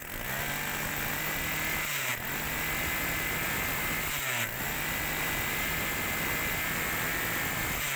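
Hitachi FCG21EA brush cutter's small 21cc two-stroke engine starting just under half a second in and running loudly, its speed dipping and picking up again twice, then stopping shortly before the end.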